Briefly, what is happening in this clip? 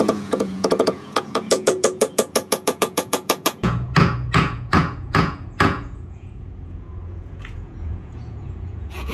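A hammer rapidly tapping a wooden wedge into the axe head's eye, ending in a few harder blows. After a short pause, a Japanese pull saw cuts through the hardwood handle end in rhythmic strokes.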